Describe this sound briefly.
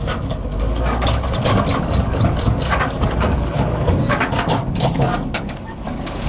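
Tata tipper truck's diesel engine pulling away under load over soft soil.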